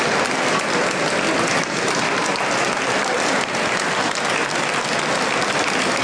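A large crowd applauding: a dense, steady patter of many hands clapping at once.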